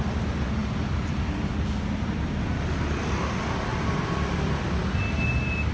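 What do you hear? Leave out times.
Road traffic: vehicle engines running steadily.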